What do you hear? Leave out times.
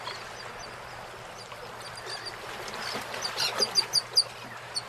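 Birds calling, with a few quick runs of high chirps, over a steady rushing noise.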